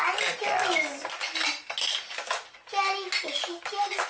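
Hard plastic pieces of a toy fishing game clattering and clicking as they are handled and swapped over, in quick, irregular knocks.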